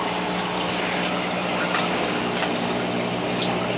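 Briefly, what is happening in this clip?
Saltwater reef aquarium equipment running: a steady electric hum from the pump under a constant wash of circulating, trickling water.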